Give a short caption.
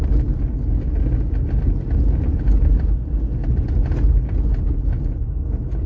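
A car driving: a steady low rumble of road and engine noise, with scattered light clicks and knocks.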